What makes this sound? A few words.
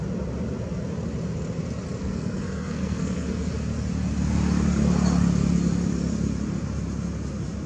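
traffic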